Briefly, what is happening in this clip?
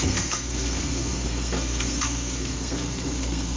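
Hash browns and chopped meat sizzling on a flat-top griddle. A metal spatula scrapes and taps on the steel now and then, over a steady low hum.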